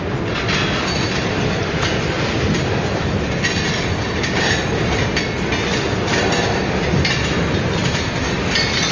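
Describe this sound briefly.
Freight train boxcars rolling past close by: a steady rumble of wheels on rail with a stream of clicks from the wheels.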